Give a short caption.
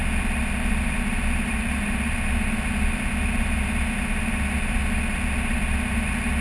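Unimog driving steadily at about 60 km/h: its engine and drivetrain run at a constant drone with tyre noise on the snowy road. The sound holds steady throughout, with no change of speed or gear.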